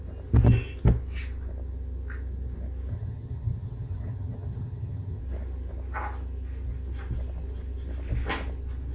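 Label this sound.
hum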